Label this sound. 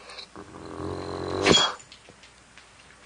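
dog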